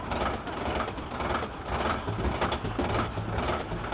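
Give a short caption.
Arrow suspended roller coaster train being hauled up the chain lift hill: a loud, steady, rhythmic clatter of the lift chain and the anti-rollback dogs clacking over the ratchet.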